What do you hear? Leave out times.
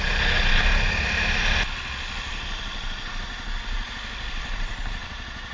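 Honda CRF250L's single-cylinder four-stroke engine running under way, mixed with wind noise on a helmet-mounted microphone.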